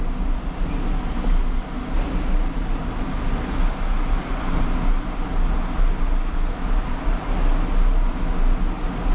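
Wind buffeting the microphone of a moving bicycle's handlebar-mounted action camera, with its wind-noise reduction switched off: a constant fluttering low rumble over a steady hiss.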